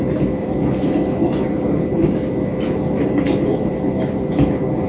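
Close-miked eating with the hands: fingers mixing rice and curry on a plate, with chewing and a scatter of short wet mouth clicks at irregular intervals.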